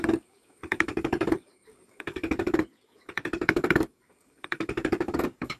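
Small wood-carving chisel being tapped rapidly into teak, cutting fine notches: five bursts of quick clicking taps, each under a second, about a second apart, with a brief extra burst near the end.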